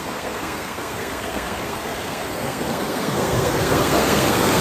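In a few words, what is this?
ocean waves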